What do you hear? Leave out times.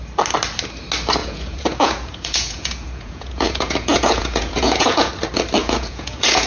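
A strip of tape being pulled, torn and wrapped around the top of a drink can, crackling and tearing in irregular bursts with small clicks and knocks as the can is handled.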